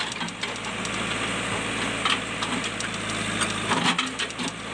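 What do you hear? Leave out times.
JCB backhoe loader's diesel engine running steadily while the backhoe bucket digs into rocky ground.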